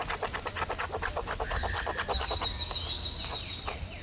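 Birds calling: a fast, even run of short notes, about eight a second, that stops a little past halfway. High, downward-sliding whistled calls follow.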